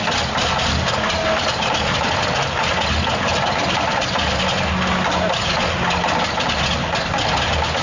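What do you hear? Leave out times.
Pratt & Whitney R-1830 Twin Wasp fourteen-cylinder radial engine from a B-24 Liberator running steadily, its propeller turning.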